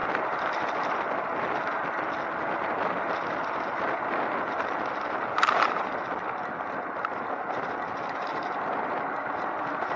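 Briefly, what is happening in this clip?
Steady rushing wind and road noise from riding a recumbent bike.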